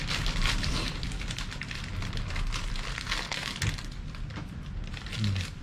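Dense, irregular crackling and rustling throughout, with two short low knocks in the second half.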